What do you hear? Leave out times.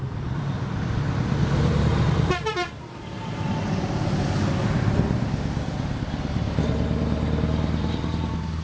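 Heavy truck diesel engines revving hard as they drive past, the engine note rising and falling.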